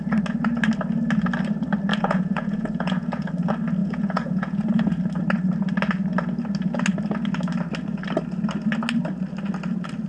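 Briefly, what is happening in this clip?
Underwater ambience picked up by a submerged camera: dense, irregular clicking and crackling over a steady low hum.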